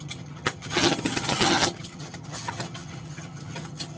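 A cardboard shipping box being opened: its packing tape cut and the flaps worked open, with one loud tearing scrape about half a second in that lasts about a second, then a few light cardboard clicks and rustles.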